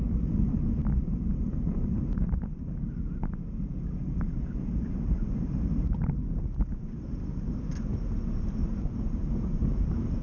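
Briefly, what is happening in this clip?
Wind rushing over the microphone of a camera mounted on a moving road bike's handlebars, a steady low rumble mixed with road and traffic noise, with scattered sharp clicks from the bike or road surface.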